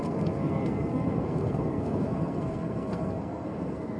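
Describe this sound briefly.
Inside a 1992 Renault 9 converted to electric drive, climbing a sustained steep grade.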